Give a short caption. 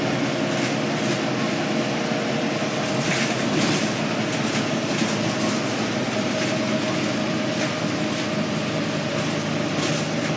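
Wright Gemini double-decker bus running, heard from inside on the upper deck: a steady engine and road drone with occasional rattles from the bus's fittings.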